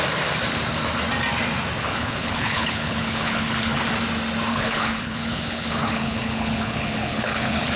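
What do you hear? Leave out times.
A heavy demolition machine running steadily, with a high whine over its engine, and several bursts of crunching and crashing as building debris is broken and dropped.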